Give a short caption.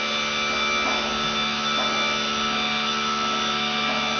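Electric dump-truck tarp motor running steadily, unrolling the tarp as the tarp arms swing back over the bed: a continuous hum with several steady tones.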